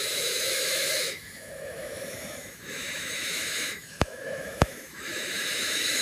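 Air being drawn through an Aspire vape tank during a long drag: an airy hiss that comes in four stretches with short breaks between them. Two sharp clicks fall between the last two stretches, about three and a half and four and a half seconds in.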